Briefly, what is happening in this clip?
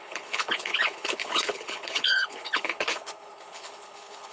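Plastic packaging and bubble wrap crinkling and crackling in irregular bursts as a part is unwrapped by hand.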